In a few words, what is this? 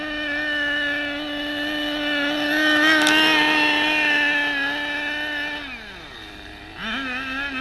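RC car engine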